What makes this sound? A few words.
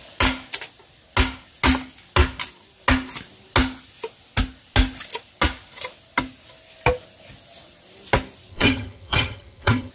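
chopping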